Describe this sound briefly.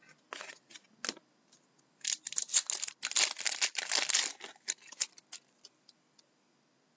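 A foil trading-card pack wrapper is torn open and crumpled.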